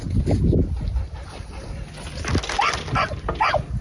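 A dog barking about three times in quick succession in the second half, short calls that rise in pitch. A few dull thumps come in the first second.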